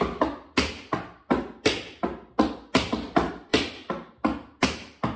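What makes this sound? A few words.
tap shoes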